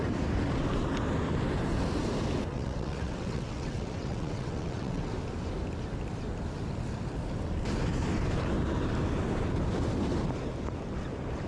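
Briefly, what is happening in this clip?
Heavy ocean swell surging and breaking against a rock ledge, with wind buffeting the microphone.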